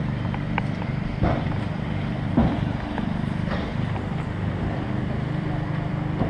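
AgustaWestland AW139 air-ambulance helicopter running on the ground, its twin turbines and rotors making a steady, pulsing drone. A couple of short thumps come through about one and a half and two and a half seconds in.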